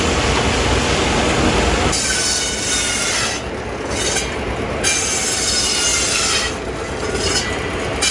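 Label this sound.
circular saw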